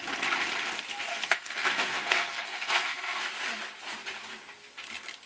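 Plastic grocery packaging being handled, crinkling and rustling with sharp little crackles, fading toward the end.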